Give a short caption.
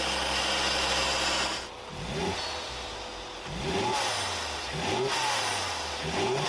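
2006 Volvo S60R's turbocharged inline-five engine, fitted with an open cone-filter air intake, idling steadily.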